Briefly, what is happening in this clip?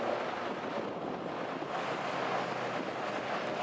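Rear-wheel-drive folk-race cars racing on an ice track, their engines revving hard. The engine pitch climbs in repeated rising sweeps as they accelerate out of the corners.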